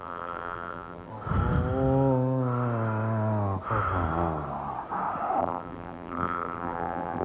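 A man's wordless vocal sounds: one long drawn-out tone about one and a half seconds in, then shorter wavering sounds.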